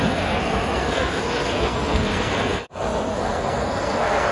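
Handheld gas torch burning with a steady hiss as its flame is played over carved wood to scorch it. The sound breaks off for an instant about three seconds in, then carries on.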